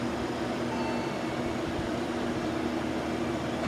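Nose Electric Railway 5100-series electric train pulling slowly into the platform, its running noise a steady rumble with a low hum.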